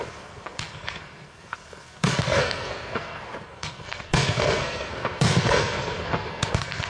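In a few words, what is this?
fireworks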